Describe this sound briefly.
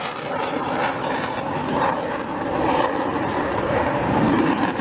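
F-35 fighter's F135 turbofan jet noise, loud as the jet passes close by, with a sweeping whoosh in its tone during the pass.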